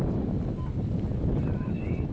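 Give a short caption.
Strong wind buffeting an outdoor microphone, a loud, uneven low rumble that rises and falls in gusts.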